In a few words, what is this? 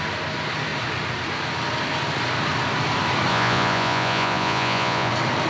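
freight train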